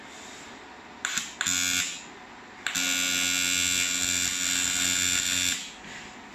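TIG welding arc tacking a bicycle frame in its jig. There are two brief buzzing tacks about a second in, then a steady buzzing arc lasting nearly three seconds that cuts off sharply.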